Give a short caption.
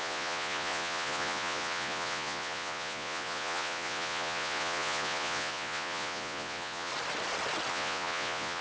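Water rushing and splashing along the hull of a 1985 Sea Sprite motorboat under way, steady throughout, with the engine's drone faint underneath.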